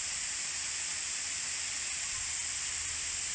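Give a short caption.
Steady rushing of a mountain waterfall pouring down a rock face.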